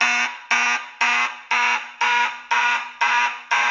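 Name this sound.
fire alarm horn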